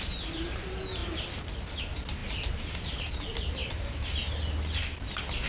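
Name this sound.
screwdriver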